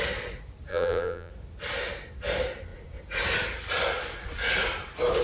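A man's heavy, rapid breathing, faint and even, about one breath every three quarters of a second: he is winded after an intense workout.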